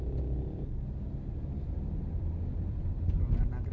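Low, steady rumble of a car's engine and tyres heard from inside the cabin while driving slowly in traffic, with a brief faint higher sound about three and a half seconds in.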